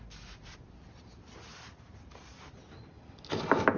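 A cloth rag rubbing in a few short strokes, then a louder scrape and clink as a metal paint can is handled on the bench near the end.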